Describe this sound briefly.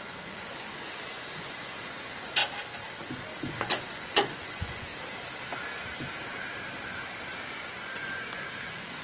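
Steady outdoor background hiss, broken by a few sharp knocks.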